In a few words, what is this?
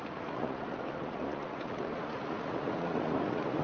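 rain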